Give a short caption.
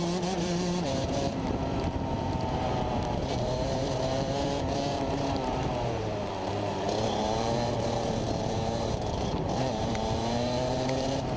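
Rotax Max DD2 125 cc two-stroke kart engine heard onboard at racing speed, its revs climbing and falling back again and again as the kart accelerates and brakes, over a steady hiss.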